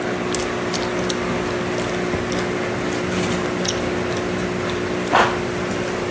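Steady low hum of room noise with a few faint clicks, and one short, sharper sound about five seconds in.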